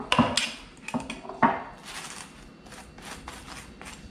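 Table knife clicking sharply against a dish a few times, then scraping softly as it spreads mayonnaise over bread.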